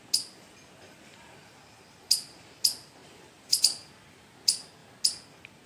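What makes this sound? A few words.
squirrel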